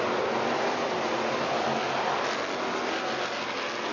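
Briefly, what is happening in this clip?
A field of hobby stock race cars running together on a dirt oval, their engines making a steady, dense drone with pitches that waver up and down as the cars circle the track.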